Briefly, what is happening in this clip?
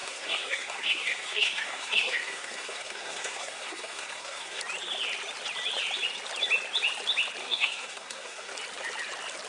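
Steady rush of a waterfall.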